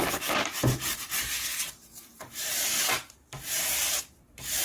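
Clear plastic protective film on a diamond painting canvas rustling and crackling as it is handled and laid back down. From about two seconds in, a flat plastic scraper is rubbed over the film in about four long strokes, smoothing it down.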